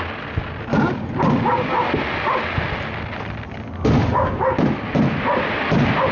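Firework shells bursting overhead with several sharp bangs, while a dog barks repeatedly in short yelps between them.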